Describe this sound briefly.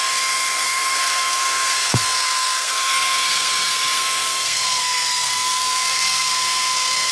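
Wire wheel on a handheld power tool brushing a copper ingot clamped in a vise: a steady high whine with a scrubbing hiss. It comes in two long runs, each winding down with falling pitch.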